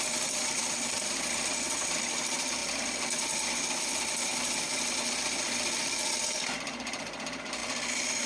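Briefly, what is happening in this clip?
Wood lathe spinning a glued-up blank of several woods while a bowl gouge cuts it, a steady rattling chatter of tool on wood over the lathe's hum.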